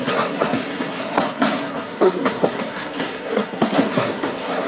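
Open-sided passenger car of a 3 ft narrow-gauge train rolling along the track, its wheels and car giving irregular clacks and knocks over a steady running noise.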